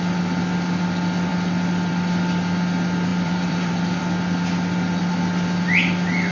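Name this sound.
machine hum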